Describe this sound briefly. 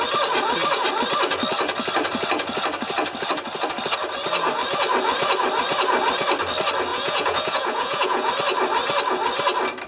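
Toyosha two-cylinder diesel engine being cranked by its starter and trying to fire.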